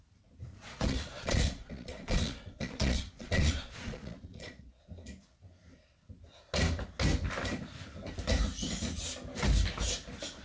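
Punches landing on a free-standing reflex punching bag on a spring stand. There are a few single hits in the first four seconds, then, after a pause of about two seconds, a quicker flurry of hits.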